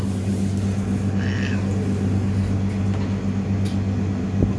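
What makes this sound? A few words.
cat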